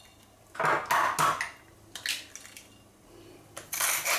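An egg knocked against the rim of a china plate: a few sharp taps about a second in, then lighter clicks of shell a second later. Near the end a wooden spice mill starts grinding, a fast run of small clicks.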